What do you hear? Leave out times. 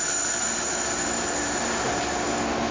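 Amtrak Northeast Regional Amfleet passenger cars rolling slowly past a station platform: a steady train rumble and hum.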